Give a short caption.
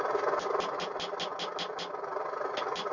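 Hand hammer striking red-hot 5160 steel on the anvil horn, forging a blade.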